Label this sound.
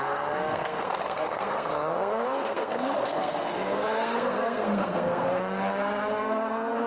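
race car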